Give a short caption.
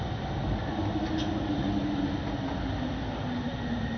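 Rubber-tyred MP05 metro train on Paris Métro line 14 braking into a station: a constant rumble from the running gear under a motor whine that falls steadily in pitch as the train slows.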